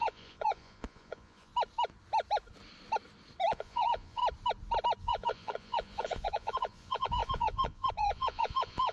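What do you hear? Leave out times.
Many short falling honk-like calls from a group of birds.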